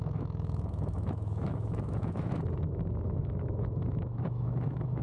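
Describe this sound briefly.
Motorcycle engine running at steady riding revs, with wind noise on the microphone.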